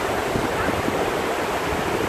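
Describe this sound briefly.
Small sea waves breaking and washing over a shallow beach: a steady rush of surf.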